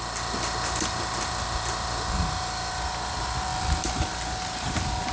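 Pipe-flushing rig running with a steady whine, while air and water are forced through a heating pipe. The pipe gives irregular sharp clicks and knocks and a few short low surges as slugs of air and water push through to scour out rust and sludge.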